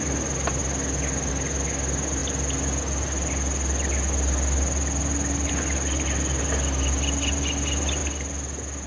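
Steady, high-pitched chorus of insects over a low rumble, with a few faint clicks.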